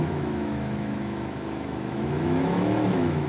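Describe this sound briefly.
Ford F-series pickup's engine under full load pulling the sled.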